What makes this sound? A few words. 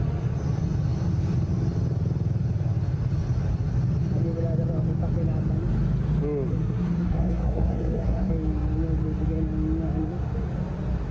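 vehicle engine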